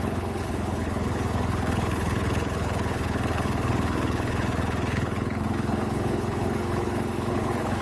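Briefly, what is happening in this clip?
A 1978 Wheel Horse C-141 garden tractor's Kohler K321 14 hp single-cylinder engine running steadily.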